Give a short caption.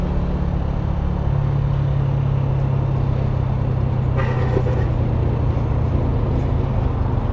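Honda CG 125 motorcycle's single-cylinder engine running steadily at road speed, with wind and road noise.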